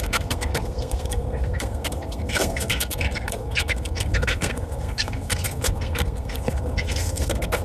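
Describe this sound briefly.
Shovel digging and scraping into dry soil with small stones, giving irregular crunches and sharp clicks.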